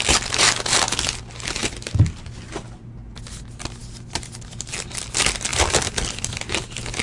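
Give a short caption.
Foil wrappers of 2018 Panini Classics football card packs being torn open and crinkled by hand, with cards pulled out and handled. The crackling comes in irregular spurts.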